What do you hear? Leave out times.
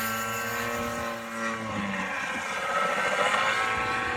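Gyroplane's engine and pusher propeller droning as it flies aerobatic manoeuvres.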